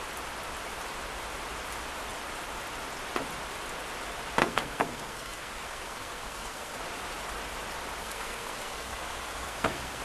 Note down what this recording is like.
A soundscape of my neighborhood during rain. Recorded from a balcony using ZOOM H5.